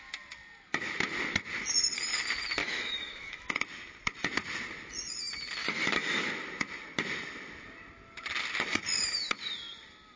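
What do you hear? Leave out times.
Fireworks going off.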